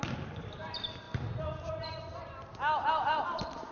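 A volleyball being played in a rally: three sharp hits spread over about three seconds as players pass and set it, with a brief call from a player in between.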